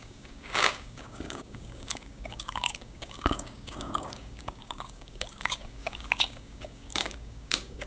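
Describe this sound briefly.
Close-up chewing of gum: irregular wet clicks, smacks and crunchy bites. Mixed in are fingernails tapping and clicking on a plastic gum bottle and its flip lid.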